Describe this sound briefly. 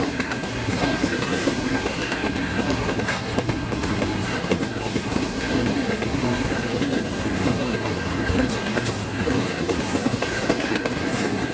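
Freight train of double-stack container cars rolling steadily past at speed, wheels rumbling and clacking over the rails, with a thin high steady tone through most of it.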